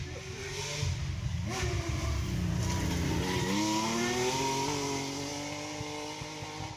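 Rally car on a gravel stage, engine pitch dipping about two seconds in, then climbing steadily as it accelerates hard away, over a loud rumble of tyres on gravel.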